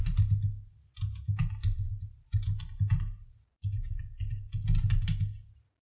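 Typing on a computer keyboard: short runs of clicking keystrokes, each over a dull thud. The typing stops near the end.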